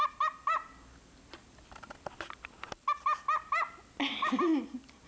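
Cockatiel barking: short, harsh, pitched calls in quick runs of four or five, about four a second, three runs in all.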